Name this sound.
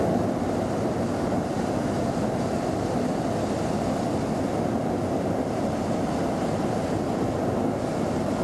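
balloon burner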